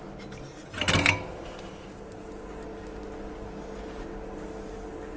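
A short, loud knock or scrape about half a second in, over a steady hum.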